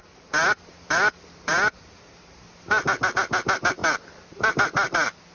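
Hand-held duck call blown to imitate a duck's quacking and lure ducks to the decoys: four separate quacks, then a fast run of about nine quacks and a shorter run of about five.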